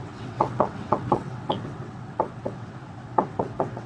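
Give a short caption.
Dry-erase marker tapping and scratching on a whiteboard as words are written.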